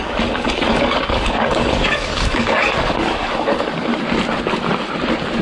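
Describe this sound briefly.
Fezzari Wasatch Peak hardtail mountain bike riding down loose, rocky singletrack: tyres crunching over rock and gravel, with a constant irregular rattle and clatter of knocks from the bike as it bounces over the chunky ground.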